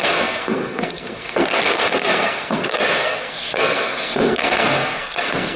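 Loudspeaker of a sound sculpture, with a mummified mouse lying on its cone, giving out bursts of crackling noise about once a second, each starting sharply and fading away.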